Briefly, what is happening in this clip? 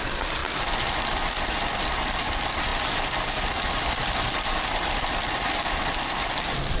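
Strong snowstorm wind.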